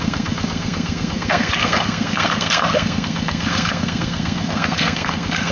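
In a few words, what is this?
mud splashing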